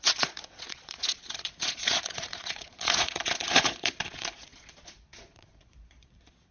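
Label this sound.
card pack wrapper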